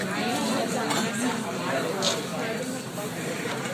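Restaurant background: low, indistinct voices with faint clinks of dishes and cutlery.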